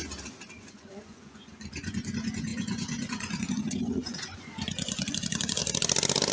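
Street traffic, with a car driving past close by, its engine running louder through the second half.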